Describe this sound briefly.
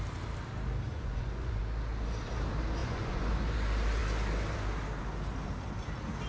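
City street traffic with a heavy low rumble.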